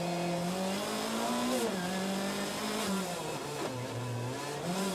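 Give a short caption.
Rally car engine heard from inside the cockpit, running hard.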